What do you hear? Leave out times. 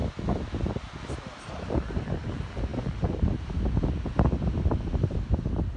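Strong wind buffeting the microphone: a loud, gusty low rumble with irregular blasts.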